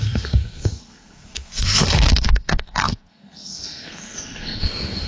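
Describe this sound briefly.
Woodland birds singing, with chirps and trills.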